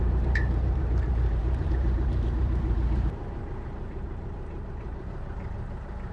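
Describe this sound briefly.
Motorboat engine running steadily with a deep, even hum.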